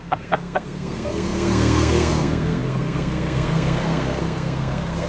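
Quick repeated spoken syllables, then a motor vehicle's engine running steadily, swelling about one and a half seconds in.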